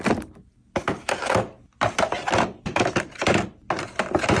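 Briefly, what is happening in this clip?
Boxed toothpaste and other toiletries being set one by one into clear plastic organizer bins in a wooden drawer.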